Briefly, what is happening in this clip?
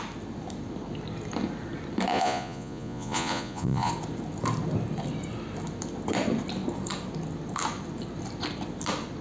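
Close-miked biting and chewing of dry, crumbly edible clay (Turkestan clay) coated with a clay cream: sharp, crisp crunches at irregular intervals.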